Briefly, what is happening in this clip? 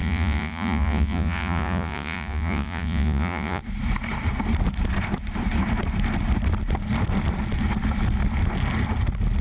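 Steady rumble and rush of a snowboard sliding over snow, with wind on the microphone, picked up by a camera mounted on the board's nose.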